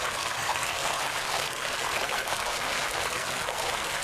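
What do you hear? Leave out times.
Steady, unchanging rushing noise like a running stream, with a faint low hum beneath it.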